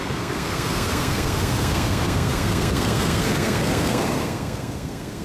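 Ocean surf: a steady wash of waves that builds over the first few seconds and eases off about four and a half seconds in.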